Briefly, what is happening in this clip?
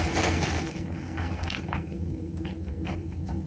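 A black plastic bag crinkling, with gritty potting mix of expanded clay pellets and peat, as a hand scoops the mix out of the bag and presses it into a pot.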